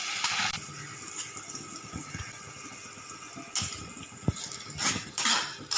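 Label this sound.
strainer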